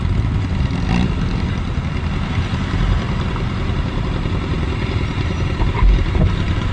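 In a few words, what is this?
motorcycle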